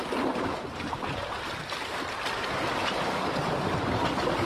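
Sea surf washing against shore rocks: a steady rushing noise, with wind on the microphone.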